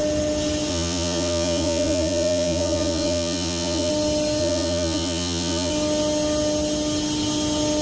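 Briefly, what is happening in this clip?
OMNITECH Mate CNC router running, a steady whine of several tones from its spindle and drives.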